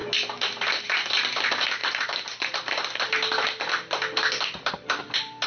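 A small audience applauding by hand, with dense, uneven claps that thin out to scattered single claps near the end.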